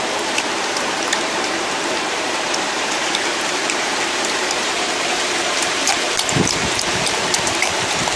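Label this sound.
rain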